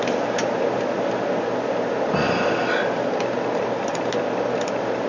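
Steady whir of a computer cooling fan, with a scattered handful of sharp mouse-button clicks.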